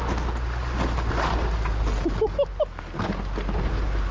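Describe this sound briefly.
Off-road truck's engine running steadily under load as it climbs out of a winter river crossing up a snowy bank, its tyres churning through snow and slush; the low engine drone grows louder as the truck approaches.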